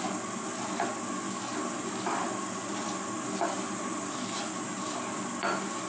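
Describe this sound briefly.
Stone pestle grinding and pounding herbs, garlic and salt in a stone mortar.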